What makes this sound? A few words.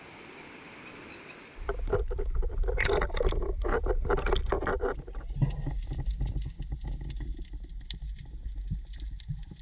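underwater water noise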